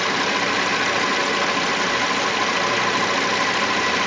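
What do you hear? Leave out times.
2016 Cadillac SRX engine idling steadily with the AC compressor engaged, heard under the open hood, with a faint steady whine over the running noise.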